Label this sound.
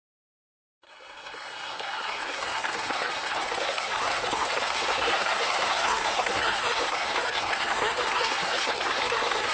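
running water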